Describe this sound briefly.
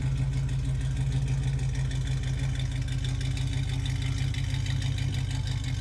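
1968 Pontiac Firebird's 350 HO V8 with a four-barrel carburettor idling steadily.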